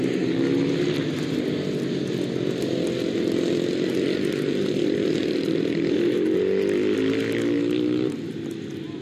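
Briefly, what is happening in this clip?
Ice speedway motorcycles racing around the ice track, several engines overlapping, each rising and falling in pitch as the riders open up on the straights and back off into the turns.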